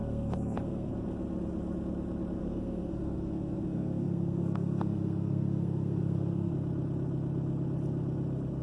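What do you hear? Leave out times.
2003 Ford Focus four-cylinder engine idling steadily at about 1,150 rpm, heard from inside the cabin, with a few light clicks as the handheld OBD2 scanner's buttons are pressed.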